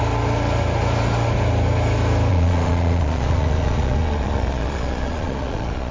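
KTM 1290 Super Adventure's V-twin engine running steadily under way, over a haze of wind and road noise. The engine note eases off a little in the last couple of seconds.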